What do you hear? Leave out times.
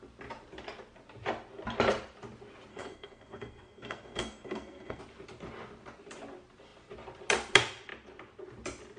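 Plastic front bezel of a Philips 243V5LHAB LCD monitor being forced apart by hand: irregular creaks and clicks as its snap-in clips strain and give.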